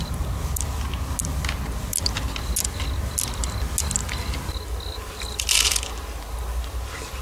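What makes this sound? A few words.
pearls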